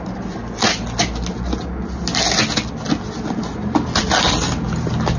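A mail package being opened by hand: the packaging rustles and scrapes in short, irregular bursts, the loudest about four seconds in.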